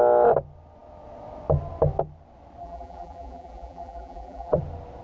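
Stepper motors of an Arduino-driven pan-and-tilt camera mount giving a steady whine with many overtones, which cuts off suddenly about half a second in and leaves a faint hum. Three quick knocks follow around one and a half seconds in, and a single knock comes near the end.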